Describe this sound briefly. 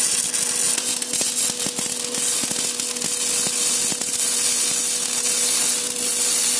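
MIG welder laying a bead on the steel front spindle mounts.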